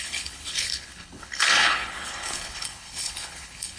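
One sharp clack about one and a half seconds in, dying away quickly, with faint handling noises around it.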